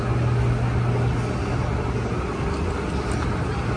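Steady low hum of escalator machinery, one strong low tone with a fainter higher tone above it, over a haze of shop background noise.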